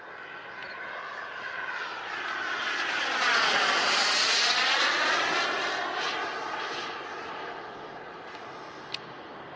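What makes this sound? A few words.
model jet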